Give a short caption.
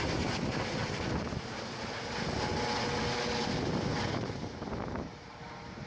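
Air ambulance helicopter climbing away after take-off.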